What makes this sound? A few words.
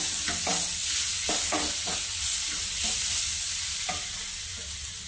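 stir-frying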